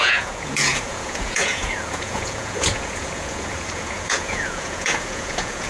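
A ladle knocking against a metal cooking pan while stirring: about six sharp, irregularly spaced taps.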